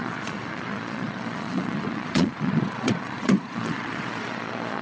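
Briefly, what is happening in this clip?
Rustling movement around a car door.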